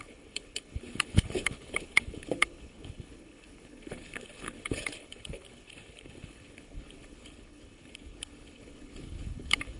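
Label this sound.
camera rattle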